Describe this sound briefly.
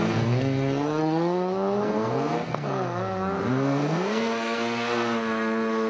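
Rally cars driven flat out on a tarmac stage, one after another. Each engine revs hard, its pitch climbing and dropping with every gear change, and grows loud as the car comes past.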